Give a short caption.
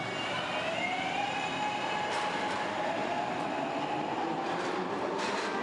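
Stainless-steel subway train running along a station platform: a steady rumble of wheels on rail, with the electric traction motors' whine gliding up and down in pitch as the train speeds up and slows.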